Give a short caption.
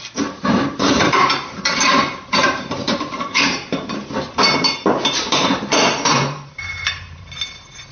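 Rusty pressed-steel toy parts clinking and clanking as they are taken apart by hand, a steel axle rod being worked out of its bracket and gear cover.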